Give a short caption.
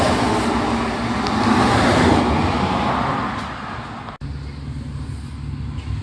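Two-stroke engine of a Honda Hurricane 110 motorcycle converted to Nova RS running close by, its revs rising and falling in several swells.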